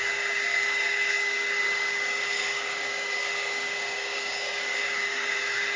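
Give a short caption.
Handheld electric heat gun running steadily, its fan blowing air with a constant whine at two pitches. A few faint knocks sound over it.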